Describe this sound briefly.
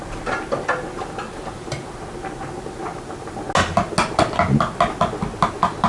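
Metal spoon beating thick yogurt in a glass bowl.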